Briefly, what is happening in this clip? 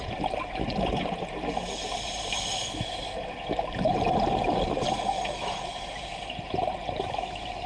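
Scuba regulator breathing heard underwater.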